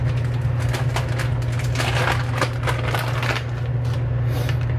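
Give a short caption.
Clattering and clicking from a ceramic bowl and utensils as toppings, noodles and ice cubes are put in, in three bursts over a steady low hum.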